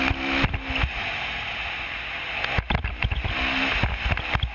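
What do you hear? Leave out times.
Off-road motorcycle engine revving up and down as it is ridden over a dirt track, heavily buffeted by wind on the microphone, with frequent knocks from the bumps.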